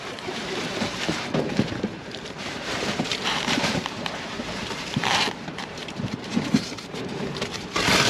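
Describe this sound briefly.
Cardboard boxes and plastic bags being shifted and crumpled by hand in a dumpster: rustling, crinkling and scraping that comes and goes unevenly.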